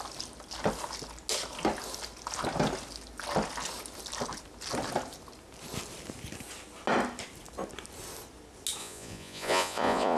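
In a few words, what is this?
kitchen tongs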